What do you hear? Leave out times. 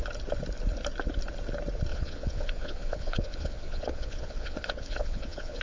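Sea water heard through a camera held underwater: a muffled, steady rumble of moving water and bubbles, with scattered sharp clicks.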